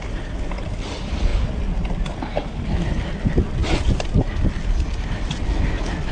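Wind buffeting the microphone over the rumble of a cyclocross bike's tyres rolling across bumpy dry grass and dirt, with a few knocks and rattles from the bike about three and a half to four and a half seconds in.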